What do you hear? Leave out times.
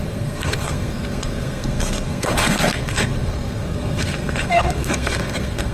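Intermittent rustling and crinkling of shredded paper filler and plastic candy wrappers as hands rummage through a box of chocolates, with scattered light clicks and taps.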